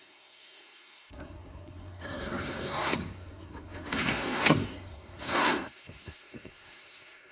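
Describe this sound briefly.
Angle grinder with a cut-off disc slicing through steel sheet along a clamped straightedge.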